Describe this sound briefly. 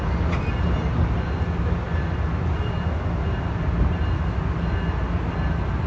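Amtrak Pacific Surfliner bi-level passenger train moving slowly along the platform: a steady low rumble with a few faint steady high tones above it.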